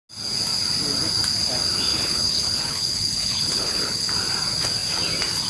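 Insects droning steadily in one continuous high-pitched tone, over a faint low rumble.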